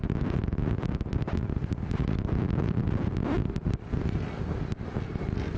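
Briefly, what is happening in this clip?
Wind buffeting the microphone.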